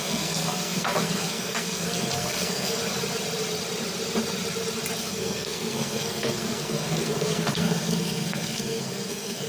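Chicken livers simmering in soy sauce and vinegar in a wok: a steady bubbling sizzle with scattered small pops and clicks.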